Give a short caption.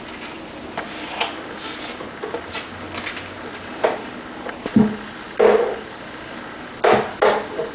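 Irregular clicks, taps and brief rustles of foam parts being handled, pressed and set down on a plastic cutting board.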